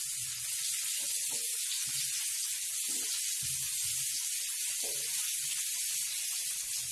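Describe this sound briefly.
Potato slices and stuffed brinjals sizzling in hot oil in a frying pan over a high flame, a steady hiss as the raw slices are laid into the oil.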